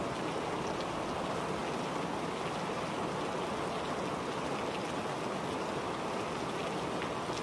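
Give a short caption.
Steady rainfall, an even hiss of rain with fine pattering drops that does not change.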